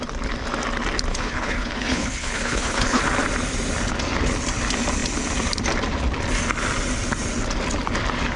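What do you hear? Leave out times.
2017 Kona Honzo hardtail mountain bike ridden hard on a dirt and gravel singletrack: steady wind rush buffeting a chest-mounted camera microphone, over the rolling crunch of the tyres and the rattle of the bike.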